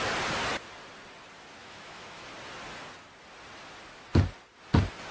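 Television static: a loud burst of hissing noise for under a second, then a fainter steady hiss. Near the end come two short thumps about half a second apart.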